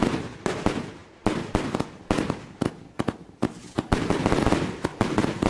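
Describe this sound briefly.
Funke Yggdrasil 100-shot fireworks battery firing.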